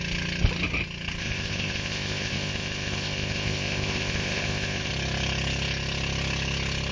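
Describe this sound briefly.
Engine of a motorized outrigger boat (bangka) running steadily under way, with a loud hiss of water rushing past the hull.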